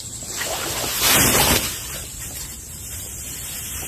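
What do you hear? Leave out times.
A fishing rod cast.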